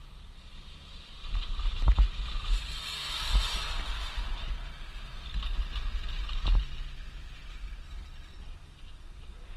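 Wind buffeting the microphone of a camera riding an open chairlift, a low rumble that swells and fades, with a hiss building in the middle. Two sharp knocks come from the lift, one about two seconds in and one near seven seconds.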